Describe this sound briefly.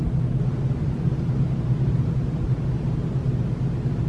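A steady low background hum.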